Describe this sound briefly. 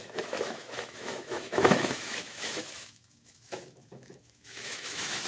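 Unpacking noises: a cardboard box and the plastic-wrapped desk fan inside it being handled, with scrapes and knocks.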